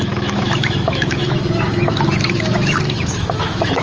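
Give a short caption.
Ducklings dabbling and splashing in a shallow plastic basin of water: many small splashes and bill clicks, with occasional duck calls.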